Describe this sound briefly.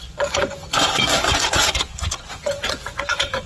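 Hydraulic bottle jack being lowered and taken out from under the suspension: scattered metal clicks and knocks.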